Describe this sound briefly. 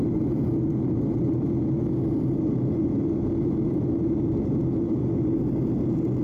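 Steady engine and airflow noise of a jet airliner in flight, heard inside the cabin: an even, unchanging drone.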